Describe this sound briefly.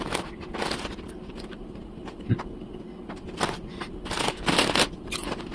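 Lay's potato chips being bitten and chewed: a run of irregular crisp crunches, with the chip bag crinkling now and then as it is handled.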